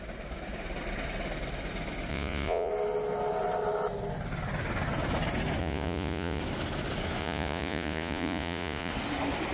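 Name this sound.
steam train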